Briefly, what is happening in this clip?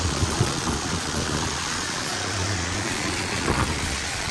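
Wind buffeting the microphone of a moving speed boat, with gusty low rumbling over a steady rush of noise.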